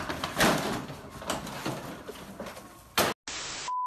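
Knocks and clatter of someone moving roughly about. About three seconds in, a short burst of static hiss gives way to a steady, high test-card beep.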